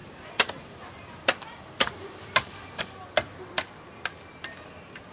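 Butcher's meat cleaver chopping into a pig carcass: about ten sharp strikes, roughly half a second apart.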